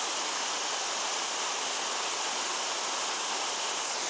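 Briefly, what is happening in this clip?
Fast mountain creek rushing and splashing through small cascades between boulders: a loud, steady rush of whitewater.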